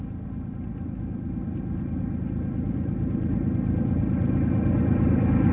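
Diesel locomotives at the head of a double-stack intermodal train approaching, a low engine rumble growing steadily louder as they near.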